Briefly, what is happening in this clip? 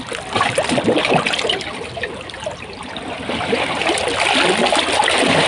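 Small waves on a calm sea lapping and splashing close by.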